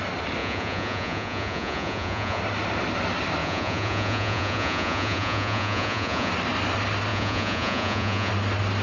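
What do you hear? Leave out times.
Shannon-class all-weather lifeboat running at speed.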